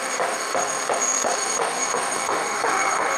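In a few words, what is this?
bandsaw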